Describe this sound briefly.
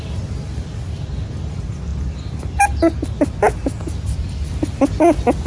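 A series of short, sharp animal calls.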